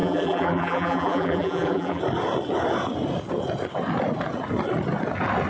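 Wind rushing over the microphone of a Suzuki Access 125 scooter accelerating at highway speed, from about 58 to 74 km/h, with the scooter's running mixed into the rush.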